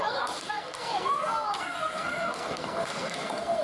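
Ice rink crowd noise: many voices calling and shouting over one another, with several sharp clacks of hockey sticks on the puck and ice as play starts from a face-off.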